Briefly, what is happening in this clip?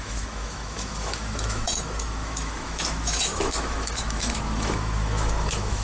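Irregular sharp clicks and light clinks.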